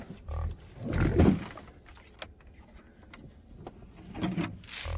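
Pigs grunting at close range: a few short, rough grunts, the loudest about a second in and another group near the end.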